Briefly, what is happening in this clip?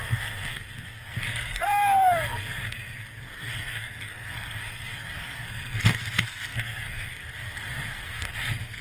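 Skis hissing through deep powder with wind rushing over a body-worn action camera's microphone. A few short whoops from the skier rise and fall in pitch over the noise, one of them a quick string of yelps.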